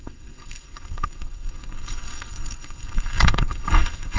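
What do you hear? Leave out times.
Skis running downhill through fresh snow.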